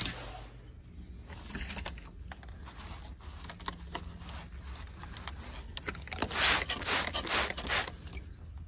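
Water spraying from a hand-held hose nozzle: a loud hiss for about a second and a half near the end, after a stretch of scattered faint scrapes and clicks.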